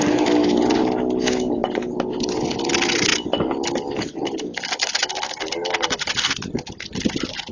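Quick irregular clicks and light metallic knocks as a gloved hand handles an old tractor's belt pulley. A low hum with several steady tones fades away over the first three seconds.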